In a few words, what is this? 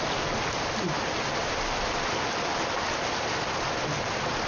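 rain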